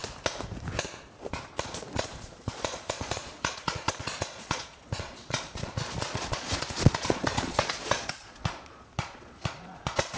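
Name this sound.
paintball marker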